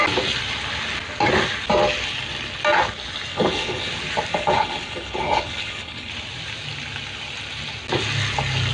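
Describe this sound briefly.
Tempe frying in red chili sambal in an aluminium wok, sizzling steadily while a metal spoon stirs and scrapes through it with scattered clinks against the pan.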